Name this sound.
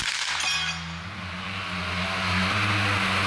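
rifle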